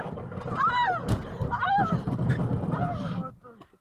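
Car crash heard from inside the car on a dashcam: loud rumbling and scraping noise just after the impact, with several wavering high-pitched cries or squeals about a second apart, dying away about three and a half seconds in.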